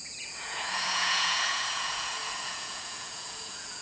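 Calm nature-ambience soundtrack with a steady high insect chorus, cricket-like. A soft hiss swells up about a second in and fades away.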